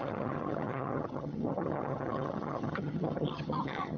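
A small wooden sled sliding fast down a steep slope of thin snow over dry grass, with a rider standing on it: a steady rough scraping and hissing of the board over snow and grass.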